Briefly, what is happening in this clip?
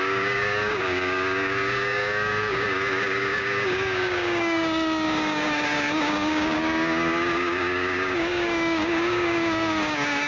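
TracKing RC01b race car's engine heard from inside the cockpit.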